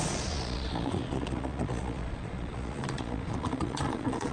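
Plastic trim being pried off a BMW E90 door's armrest pull handle with a plastic pry tool: scraping and rustling, then a run of sharp clicks from about two and a half seconds in as the trim's clips pop loose, loudest near the end.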